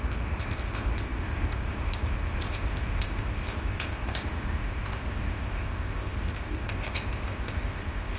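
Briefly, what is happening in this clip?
Light metallic clicks and ticks of a 6 mm hex key being worked in the socket-head bolts of a Wiwa 6:1 pump's lower housing, coming at irregular gaps, over a steady low hum.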